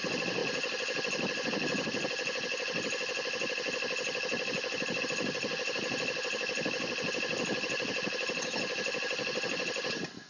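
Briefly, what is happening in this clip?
Old piston air compressor running steadily as it pumps up its tank.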